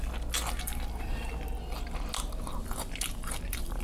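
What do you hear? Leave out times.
Close-up mouth sounds of biting and chewing a slice of white pizza with jalapeños: a steady run of small crunches and wet chewing clicks from the crust and toppings.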